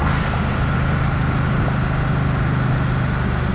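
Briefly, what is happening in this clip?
Motorcycle engine running at a steady pace while riding, over a constant rushing noise.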